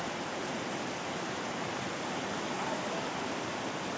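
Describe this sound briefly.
Whitewater river rapids rushing steadily, a constant noise of churning water.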